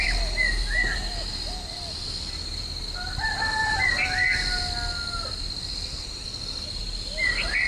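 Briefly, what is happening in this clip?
Roosters and other birds calling.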